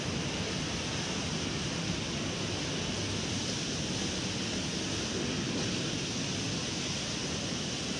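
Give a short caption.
Steady, loud rushing background noise, even throughout, with no single event standing out.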